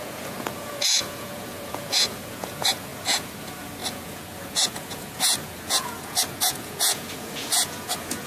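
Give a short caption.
A big black Christmas beetle hissing.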